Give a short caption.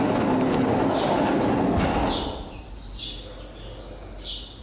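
Peccinin electric sliding-gate opener running, the steel gate rumbling along its track with a steady low hum.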